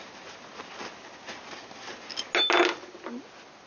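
Small metal engine parts being handled with a paper towel: soft rustling, then one sharp metallic clink about two and a half seconds in that rings briefly, with a few lighter ticks near the end.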